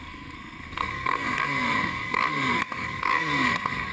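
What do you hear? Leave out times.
Single-cylinder 450 four-stroke quad engines idling.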